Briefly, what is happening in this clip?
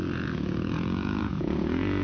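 Trail motorcycle engine running under load, its revs rising and falling, over a heavy rumble of wind on the microphone. Late on, the revs swing up and down several times in quick succession.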